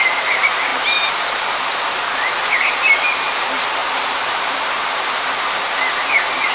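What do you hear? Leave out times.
Steady rain falling as an even hiss, with short bird chirps scattered through it now and then.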